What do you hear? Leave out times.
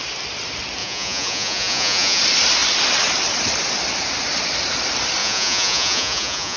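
Small sea waves washing in over shallow water.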